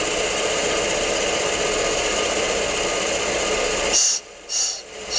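Accuturn brake lathe running steadily with the brake drum spinning, then, a little past three and a half seconds in, three short high-pitched scratches about half a second apart as the cutting bit touches the inside of the drum, which tells the operator the bit has reached the braking surface and has gone a little too far.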